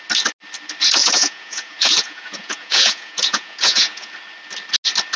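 Laptop keyboard being typed on: a password entered in quick, irregular keystroke clicks.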